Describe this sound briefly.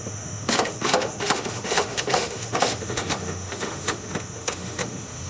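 Scattered clicks, knocks and clatter of metal and plastic parts as a car's battery bracket, battery tray and battery are set back in place under the hood.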